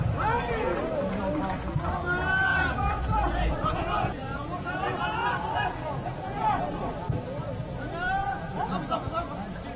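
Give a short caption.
Players and a small crowd calling and shouting across an open football ground.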